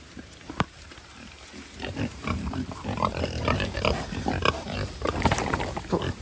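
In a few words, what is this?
pig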